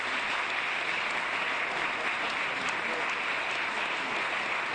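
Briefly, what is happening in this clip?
Audience applauding steadily, a dense clapping from many hands.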